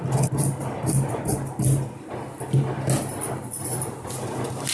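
Tailor's scissors cutting through cloth laid under a newspaper pattern, the blades crunching through the fabric with two sharp clicks about two and three seconds in. Newspaper rustles near the end.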